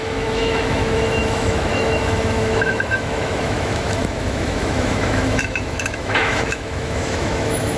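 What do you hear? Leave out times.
Steady workshop hum and rumble.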